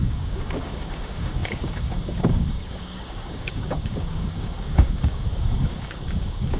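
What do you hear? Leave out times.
Wind buffeting the microphone in gusts, a rumble that rises and falls, with scattered small clicks and knocks.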